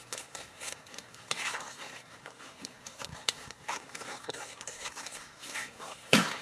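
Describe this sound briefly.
Wooden spoon stirring thick batter in a cast iron Dutch oven, a run of soft scrapes and clicks.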